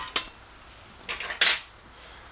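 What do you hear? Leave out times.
Stainless steel tray clattering as it is handled and set down.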